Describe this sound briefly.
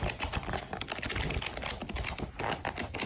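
Paper and cardboard being handled: crisp rustling and crackling as the pages of a large book, including a thin translucent sheet, are turned, with a few sharper taps.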